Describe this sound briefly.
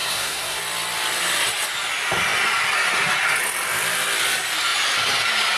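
Corded rotary hammer chiselling into a brick wall.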